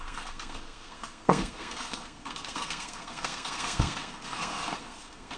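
Plastic packaging rustling and crinkling as parts are handled in a cardboard box, with two knocks, one about one and a half seconds in and one about four seconds in.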